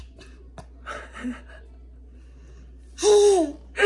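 A toddler's happy squeal while laughing: one loud, high call about three seconds in that falls in pitch at its end, then a short second one near the end, after some quieter breathy sounds.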